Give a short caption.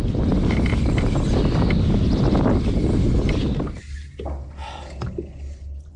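Wind buffeting the microphone of a camera mounted on the kayak.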